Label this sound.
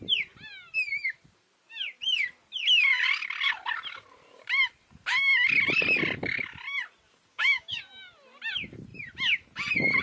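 cheetah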